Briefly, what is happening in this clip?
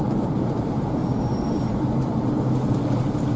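Steady low engine and road noise inside the cabin of a moving three-axle coach.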